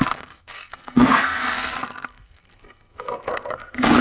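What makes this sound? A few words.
crunch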